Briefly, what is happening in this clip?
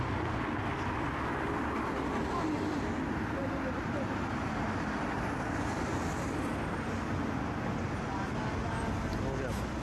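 Road traffic on a town street: vehicles passing in a steady rumble.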